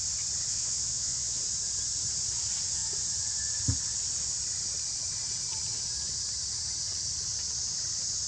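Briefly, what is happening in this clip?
Insects droning steadily in a high-pitched, unbroken chorus.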